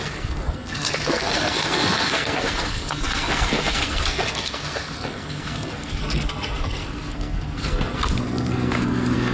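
Shallow seawater sloshing and splashing around anglers wading in waders, with scattered small splashes and clicks.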